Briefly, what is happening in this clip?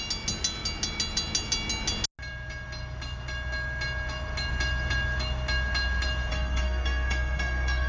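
Grade-crossing bell ringing in rapid, even strokes as passenger coaches roll past on the rails.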